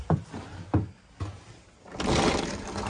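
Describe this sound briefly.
A few heavy footsteps.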